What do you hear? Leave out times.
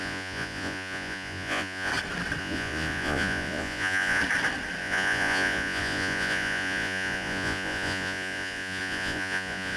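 Sydney Trains electric train running along the line at speed.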